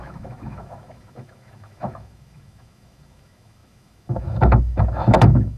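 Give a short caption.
Water splashing and churning as a sea kayak capsizes and is rolled back upright, heard from a deck-mounted microphone that goes under water.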